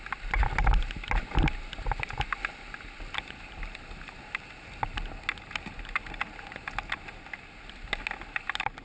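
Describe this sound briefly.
Water drops tapping on the camera housing and the sit-on-top kayak's plastic deck in a dense, irregular patter of small clicks, over the swish and splash of paddle strokes.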